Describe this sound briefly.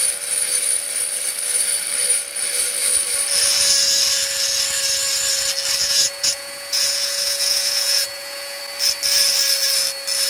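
Handheld rotary tool with a small abrasive bit whining steadily as it grinds the metal body of an antique meat grinder, with gritty scraping that breaks off briefly a few times.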